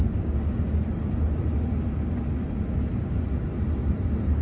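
Steady low rumble of a moving car heard from inside the cabin: tyre and engine noise at cruising speed on a winding road.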